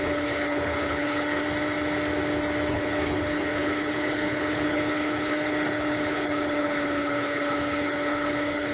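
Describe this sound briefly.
Honda Magna's V4 engine running steadily at highway cruising speed, heard as a steady whine with overtones over wind and road noise.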